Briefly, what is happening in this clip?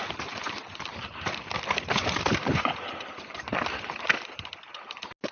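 Mountain bike descending a dry, rocky dirt trail: tyres grinding over dirt and stones, with the bike rattling and knocking irregularly over each bump.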